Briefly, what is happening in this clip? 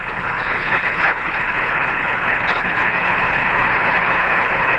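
Open radio channel of the Apollo 11 air-to-ground communications loop: a steady, narrow-band hiss of static with occasional clicks between transmissions.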